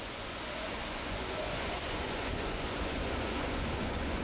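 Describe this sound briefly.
Boeing 767-300 jet engines on final approach.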